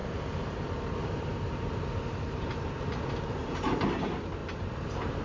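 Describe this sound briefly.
Cat 336E excavator's diesel engine running steadily under load as its rock rake works through boulders, with a few clanks of rock on steel.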